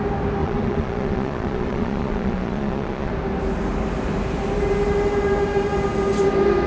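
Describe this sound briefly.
ICE T electric multiple unit rolling slowly through a station, with a steady whine of several held tones over the running noise.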